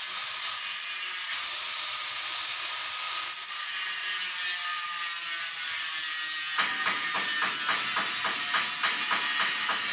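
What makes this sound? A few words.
angle grinder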